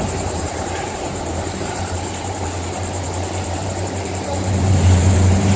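A low steady hum with rumble, growing louder about four and a half seconds in.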